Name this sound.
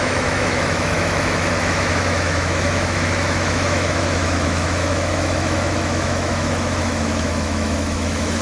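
bulldozer engine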